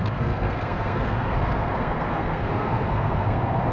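Steady low rumble of car engine and road noise heard from inside a moving car's cabin.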